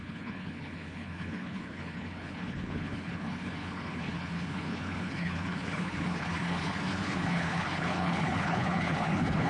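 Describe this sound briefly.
Case IH 5150 Maxxum's straight-piped six-cylinder diesel running steadily under load as it pulls a 20-disc offset disc harrow.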